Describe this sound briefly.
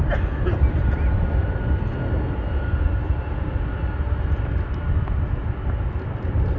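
Boeing 747-400 freighter's four jet engines running at low thrust as it taxis and lines up: a steady low rumble with a faint high whine.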